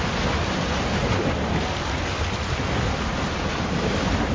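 Steady wash of sea waves, with wind rumbling on the microphone.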